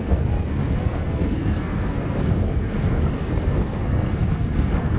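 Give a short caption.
Wind buffeting the microphone of a vehicle-mounted action camera while driving, over a steady low road rumble.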